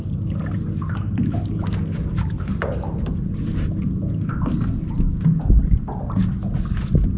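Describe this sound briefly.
Lake water lapping and sloshing against a pontoon boat over a steady low hum, with scattered small knocks and clicks.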